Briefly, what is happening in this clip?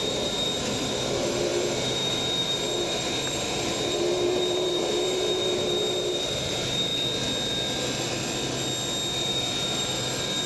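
Steady hiss and a steady high whine from a live steam locomotive, Canadian Pacific 2317, as it is turned on a turntable.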